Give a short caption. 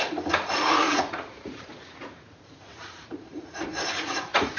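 Hand plane taking quick, short strokes along the edge of a wooden drawer side, shaving it down to fit.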